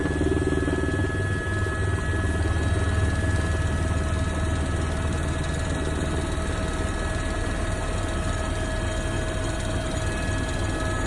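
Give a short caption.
Helicopter in flight heard from inside the cabin.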